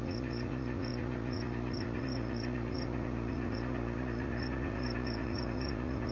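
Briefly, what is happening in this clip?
Crickets chirping in fast, even pulses over a steady low hum from worn VHS tape.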